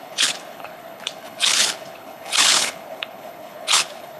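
Knife spine scraped down a ferro rod in about seven quick strikes, each a sharp high rasp, two in the middle a little longer. The spine's 90-degree edge is not especially sharp.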